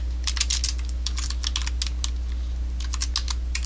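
Typing on a computer keyboard: keystrokes in short, quick runs with brief pauses between them, over a steady low hum.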